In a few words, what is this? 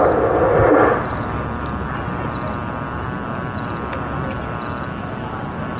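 outdoor ambience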